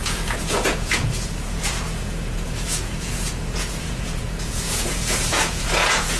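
Nitrile gloves being pulled onto the hands: faint rustles with a few brief snaps, the clearest about half a second in and near the end, over a steady low hum.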